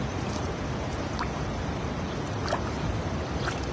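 Steady low rushing background noise with a few faint, short clicks and rustles as a fishing net is handled and fish are worked free of the mesh.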